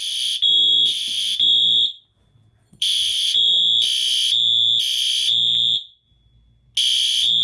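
Fire alarm horn strobes, a System Sensor SpectrAlert Advanced P2R and a Wheelock AS, sounding after the pull station is pulled. They give loud, high-pitched horn beeps in the temporal-3 evacuation pattern: three beeps, a short pause, then three again, repeating.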